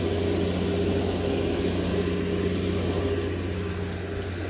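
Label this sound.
machine hum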